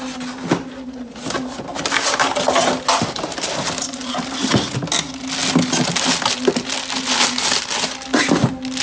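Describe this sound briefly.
Plastic packaging being handled: bubble wrap and zip-lock bags crinkle, and cardboard and foam inserts rustle and scrape, in irregular bursts.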